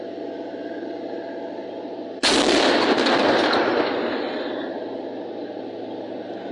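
A single heavy blast of tank-fight gunfire about two seconds in: sudden and very loud, with an echo that fades over about two seconds.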